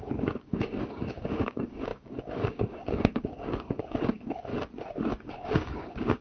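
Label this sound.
ice chewing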